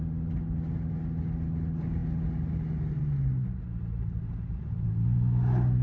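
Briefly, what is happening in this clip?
Honda Accord's engine droning steadily inside the cabin at cruising speed, with road noise.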